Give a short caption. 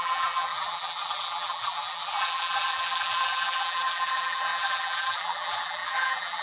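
Horn from the sound decoder of a Bachmann HO scale SD40-2 model locomotive, heard through its small onboard speaker over the model's diesel engine sound. The horn blows the grade-crossing pattern: long, long, short, long, a chord of several steady tones with no bass.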